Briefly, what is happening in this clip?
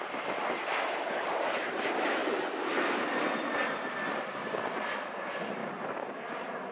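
Airbus A319's twin jet engines running at taxi power.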